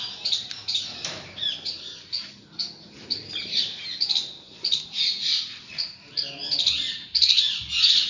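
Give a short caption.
Many birds chirping at once.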